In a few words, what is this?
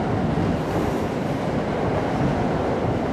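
passenger train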